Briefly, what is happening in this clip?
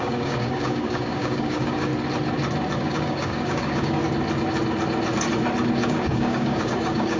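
PFAFF Synchrotronic 1229 sewing machine running at a steady speed, stitching through cloth with a fast, even rattle.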